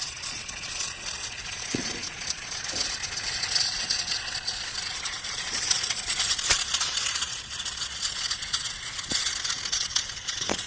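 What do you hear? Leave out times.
Toy tractor and trailer rolling over gravelly dirt, the small plastic wheels crackling and rattling on loose stones, with scattered sharp clicks.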